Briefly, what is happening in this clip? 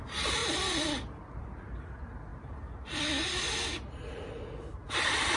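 A man blowing hard by mouth into the valve of a Berghaus Peak Pro insulated air mat to inflate it.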